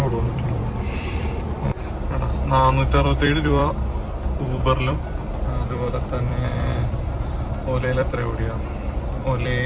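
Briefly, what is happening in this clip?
A man talking in spells inside a car, over a continuous low hum.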